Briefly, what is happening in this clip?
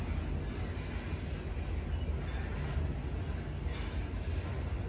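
Two BNSF freight trains, an intermodal and a coal train, rolling past each other on adjacent tracks: a steady low rumble of steel wheels on rail.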